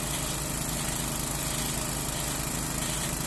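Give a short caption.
Small engine of a well-drilling rig running steadily at constant speed, driving the drill pipe as the well is bored.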